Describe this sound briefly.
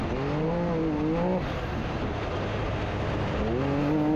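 Can-Am Maverick X3 turbo side-by-side's three-cylinder engine heard from the cockpit, driven hard over a dirt track. Its pitch rises and falls again and again as the throttle is opened and lifted, over a constant noise of tyres and gravel.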